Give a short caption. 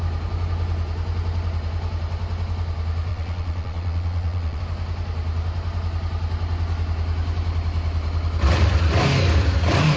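Honda CB500X's 471cc parallel-twin engine idling.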